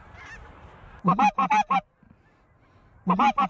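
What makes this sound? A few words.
goose call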